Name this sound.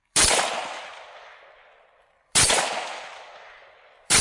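gunshot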